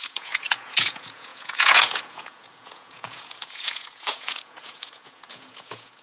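Clear plastic security-seal wrap being torn and peeled off a trading-card box: a run of sharp crinkles and tears, loudest about two seconds in.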